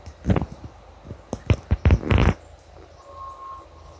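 A person sniffing close to the microphone: several short bursts of breath through the nose, the loudest cluster a little past the middle.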